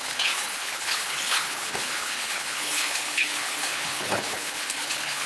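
Steady hiss of rain on the roof, with water splashing as it is poured from a plastic jerrycan into a metal tray and chopped greens are rubbed and washed in it by hand. There are a few sharp splashes and clinks against the tray.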